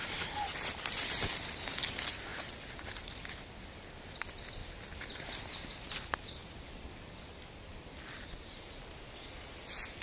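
Rustling of grass and leaf litter with footsteps as someone moves through forest undergrowth, with a few sharp clicks of twigs or stems.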